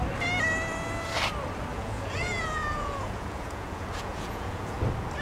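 Domestic cat meowing: two long drawn-out meows about two seconds apart, the second sliding down in pitch, with a third meow starting near the end.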